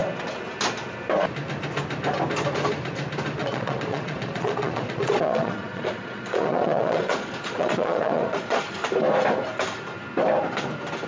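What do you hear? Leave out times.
Automatic bowling pinsetter running: bowling pins clattering and knocking against each other and the machine's metal parts in irregular bursts over a steady mechanical hum.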